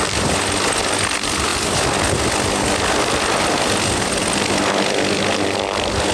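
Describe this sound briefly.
AH-1Z Viper attack helicopter hovering and moving off low, its rotor and twin turboshaft engines running steadily.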